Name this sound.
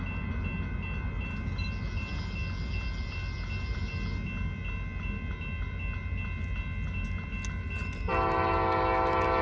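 train horn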